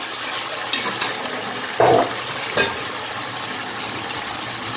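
Ground-beef picadillo in tomato sauce sizzling steadily in a frying pan, just after dry cooking wine has been poured in. A few short knocks break in, about one, two and three seconds in, the one at two seconds the loudest.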